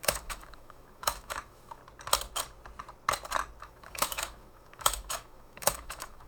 Sound effects > Objects / House appliances
A Rock Em' Sock Em' Robot punching.